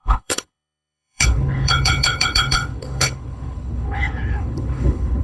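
Domestic cat meowing twice, two short high calls about two seconds apart, in the second half. They follow a quick run of sharp, ringing metallic clinks.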